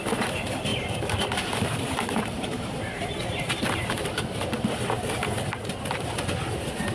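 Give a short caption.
Dry, stony clumps of sandy cement-and-mud mix crumbled by hand: a steady gritty crunching and trickling of falling grains, broken by frequent sharp crackles as pieces snap apart.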